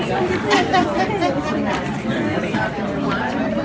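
Chatter of many overlapping voices: a roomful of adults talking in pairs at once.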